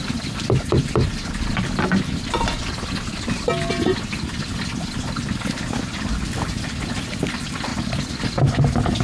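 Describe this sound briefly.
Water running steadily, with the rustle and patter of chopped vegetables and bran being spread and mixed by hand on a woven bamboo tray.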